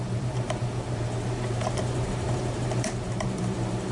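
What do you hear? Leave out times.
Irregular small metallic clicks of a lock pick working the pin stacks of a Mako M2 SFIC core while tension is held on it, about seven in all.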